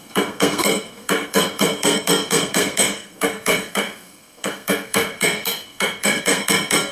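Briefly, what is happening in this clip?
Small hammer tapping a steel pin punch against a pistol slide, fitting the new front sight.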